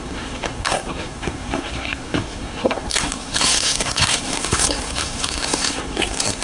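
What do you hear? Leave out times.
Breaded fried cheese sticks being bitten and chewed close to the microphone: crisp crunching from the coating.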